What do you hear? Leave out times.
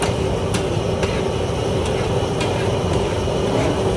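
Mutton liver and tomato masala sizzling on a large flat metal tawa, with a metal spatula scraping and clicking against the griddle.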